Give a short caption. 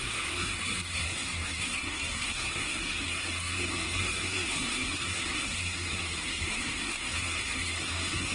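Racing go-kart engine running at speed, heard from an onboard camera on the kart with wind rushing over the microphone; a steady, loud drone.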